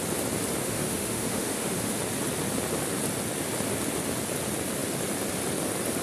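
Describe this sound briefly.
Heavy rain falling steadily, a dense even hiss.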